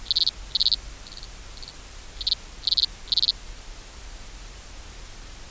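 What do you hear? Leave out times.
Male lesser water boatman (Micronecta scholtzi) stridulating underwater.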